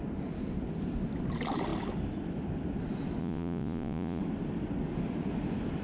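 Steady low rushing of a river flowing toward a weir, mixed with wind on the microphone, with one brief sharper noise about one and a half seconds in.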